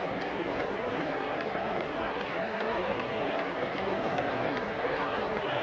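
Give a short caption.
Large stadium crowd: a steady din of many voices, getting slightly louder as it goes.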